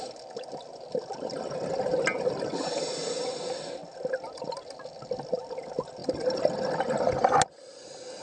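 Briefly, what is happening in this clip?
Scuba diver breathing through a regulator underwater.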